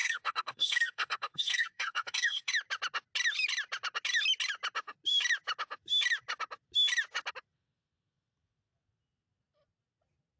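Grey francolin calling: a loud, rapid run of short repeated notes in quick bursts, many sliding down in pitch, which stops abruptly about seven seconds in.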